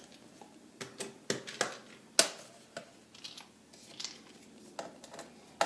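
Irregular light clicks and taps from hands working on the plastic underside of a ThinkPad P50 laptop during screw removal, about nine clicks spread over a few seconds. The loudest comes about two and a half seconds in, with another near the end.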